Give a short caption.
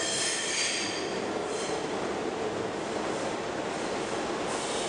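A three-car subway shuttle train pulls out of the station and runs off under steady rumbling wheel noise.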